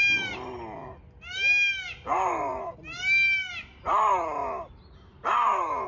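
Lynx calling over and over in a begging series of about eight calls: clear, high mewing calls that rise and fall alternate with rougher, louder yowls that slide down in pitch.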